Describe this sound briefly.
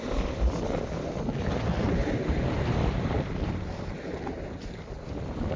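Wind buffeting a phone microphone over the hiss and scrape of someone sliding down packed, groomed snow.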